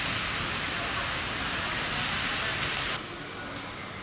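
Steady outdoor hiss, like wind or moving air, with a faint murmur of distant voices beneath it. It cuts off abruptly about three seconds in to a quieter indoor background.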